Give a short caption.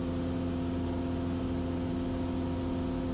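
Cessna 172S's four-cylinder Lycoming engine and propeller droning steadily in cruise-climb, a hum of several steady tones.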